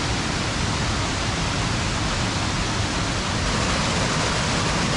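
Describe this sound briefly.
Mountain stream rushing over rocks in a small cascade.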